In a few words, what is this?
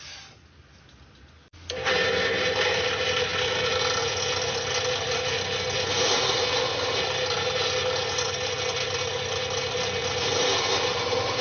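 power drill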